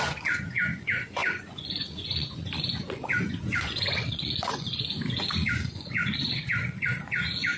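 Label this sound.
bird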